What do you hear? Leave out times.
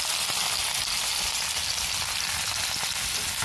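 Masala-coated whole fish shallow-frying in oil on a dosa griddle: a steady, dense sizzle.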